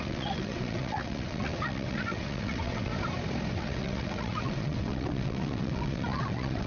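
Steady rumbling hum of an inflatable's electric blower fan, mixed with the plastic wheels of children's ride-on swing cars rolling over a wooden hall floor, with scattered short high squeaks.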